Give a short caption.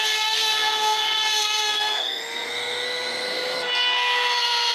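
Seesii electric chainsaw sharpener, a small high-speed rotary tool, whining steadily while its grinding bit files the chain's cutters with a gritty rasp.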